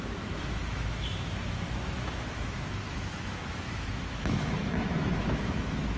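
Aerial fireworks shells bursting: a loud bang about four seconds in, a second bang half a second later, then a few smaller pops. Under them runs a steady low rumble of city traffic.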